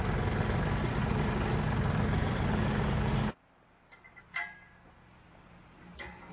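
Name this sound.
tractor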